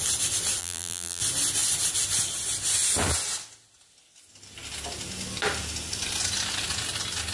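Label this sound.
pressure cooker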